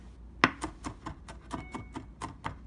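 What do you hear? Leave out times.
Chef's knife chopping garlic cloves on a bamboo cutting board.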